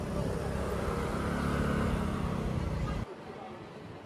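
A car driving off at low speed: a steady engine hum that swells and then eases as the car moves away. It cuts off suddenly a little after three seconds, leaving quieter street background.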